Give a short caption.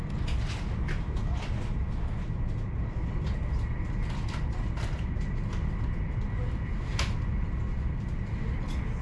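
Steady low rumble of a high-speed train running, heard from inside the passenger cabin, with a faint steady high tone and a few light clicks and rattles.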